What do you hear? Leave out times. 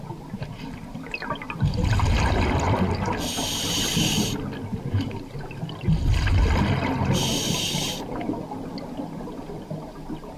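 Scuba diver breathing through a regulator underwater.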